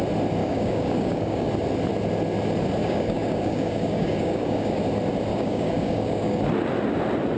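Engine of a 22-foot center console bay boat running steadily while underway, with the rush of water and wind around the hull. A faint steady tone sits in the running sound throughout.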